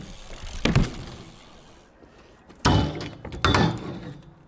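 BMX bike in a concrete skatepark: tyres rolling on the ramp, then four hard clanking knocks as the bike lands and its pegs and wheels strike a metal rail.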